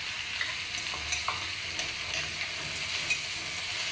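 Chopped flat beans sizzling in hot oil in a kadhai, with a steady hiss. A metal spatula stirring and scraping against the pan adds scattered clicks.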